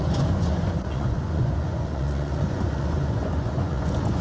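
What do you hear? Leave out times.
Komatsu D65E bulldozer's diesel engine running steadily.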